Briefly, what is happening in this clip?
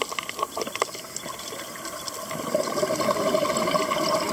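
A scuba diver breathing through a regulator underwater.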